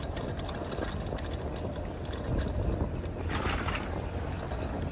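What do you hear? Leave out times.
Wind rushing over the microphone on a moving chairlift chair, over a steady low rumble with faint scattered clicks.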